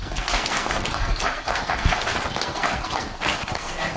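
Audience applauding: many hands clapping at once in a dense patter that eases off near the end.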